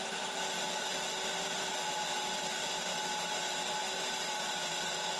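TIG arc powered by a stick welder set at 80 amps, burning steadily with an even hiss and a faint steady hum under it.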